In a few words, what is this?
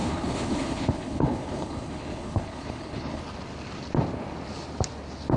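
fireworks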